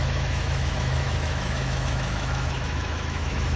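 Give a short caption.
Land Rover Series 3's 2.25-litre four-cylinder petrol engine with a Weber carburettor idling steadily under an open bonnet.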